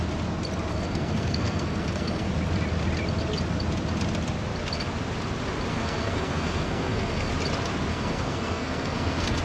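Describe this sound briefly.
Engine and road noise inside a moving bus: a steady low drone under an even rush of tyres and wind, with faint clicks and rattles now and then.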